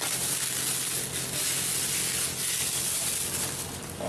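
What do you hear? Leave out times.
Packaging being handled and unwrapped: shredded paper filler and a plastic-wrapped box rustling and crinkling, with scattered clicks and crackles.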